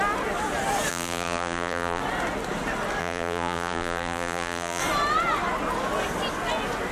Paisatge sonor de la plaça En Blasc d'Alagó durant l'encesa de la barraca de Sant Antoni 2022.